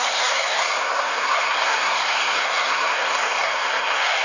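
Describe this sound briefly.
Airbus A320 jet engines at takeoff power as the airliner rolls past on its takeoff run.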